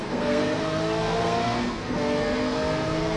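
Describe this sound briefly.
Racing car engines heard from inside the cockpit, across cut clips.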